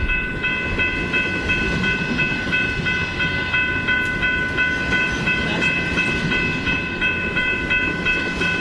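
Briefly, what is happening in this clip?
Canadian Pacific heritage passenger cars rolling past, the wheels rumbling on the rails.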